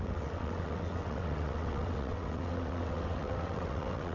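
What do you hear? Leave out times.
Diesel locomotive of a Tri-Rail commuter train running with a steady low engine drone, faint held tones above it.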